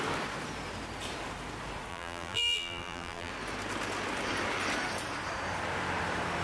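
Street ambience with a steady traffic hum, broken about two and a half seconds in by one short, loud horn beep.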